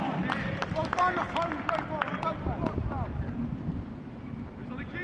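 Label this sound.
football players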